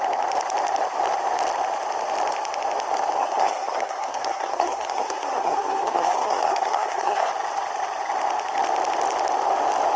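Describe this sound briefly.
Bicycle rolling along a paved road, heard through a bike-mounted GoPro camera.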